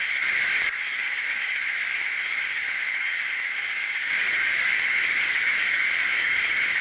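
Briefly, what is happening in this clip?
Circuit-bent toy chainsaw's sound chip giving a steady, harsh engine-like buzz.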